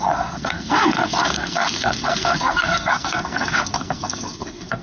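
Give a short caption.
Chopped ginger being crushed on a sil-nora, a flat stone grinding slab.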